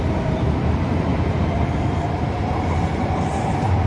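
SMRT C751B (Kawasaki-Nippon Sharyo) metro train departing along an elevated viaduct: a steady running rumble of wheels on rail, with a faint whine that rises slightly in pitch as the train gathers speed.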